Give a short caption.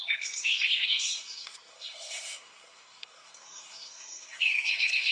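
Common nightingale singing.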